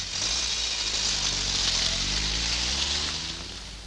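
Car engine accelerating, its pitch rising steadily over about two seconds, over a steady hiss of road and wind noise; it eases off near the end.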